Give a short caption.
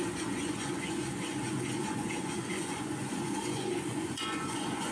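Steel ladle stirring the bubbling contents of a large aluminium pot.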